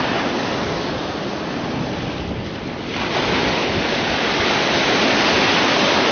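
Ocean surf breaking and washing around at close range, getting louder about two and a half seconds in as a wave breaks just in front and its foam rushes past.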